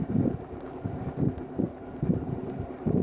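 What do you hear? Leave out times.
Jeep driving along a rough forest trail.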